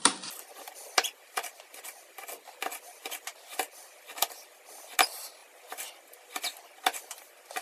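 Kitchen knife chopping food finely on a plastic cutting board: faint, irregular sharp taps of the blade hitting the board, about one or two a second.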